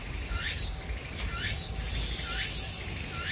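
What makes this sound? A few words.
bird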